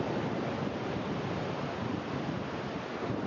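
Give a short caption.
Ocean surf breaking on a sandy beach.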